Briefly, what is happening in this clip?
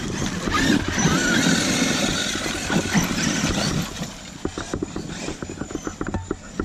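Battery-electric RC monster trucks (Traxxas E-Revo 2.0 and X-Maxx) driving and jumping over a pile of crushed stone: tyres scrabbling and gravel crunching and rattling in a dense run of clicks and knocks, with the electric motors whining up and down as they accelerate.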